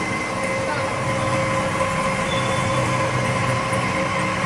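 CNC facing and centering machine cutting the end of a steel train axle: steady machining noise with a constant whine over a low hum.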